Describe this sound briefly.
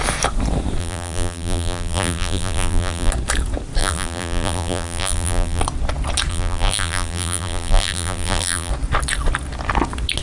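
Close-miked eating sounds: biting into and chewing a soft buttered cheesy masala pav bun, with many short, sharp wet clicks and smacks from the mouth.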